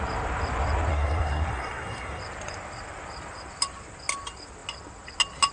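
A cricket chirping steadily, about three chirps a second, while a metal spoon clinks four times against a ceramic soup bowl in the second half. A rushing noise fades away over the first two seconds.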